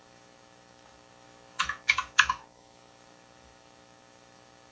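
Three quick computer keyboard keystrokes a little under two seconds in, as a value is typed into a field. Otherwise near silence with a faint steady hum.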